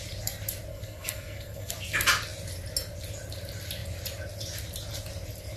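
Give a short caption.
Bengal kittens chewing raw chicken.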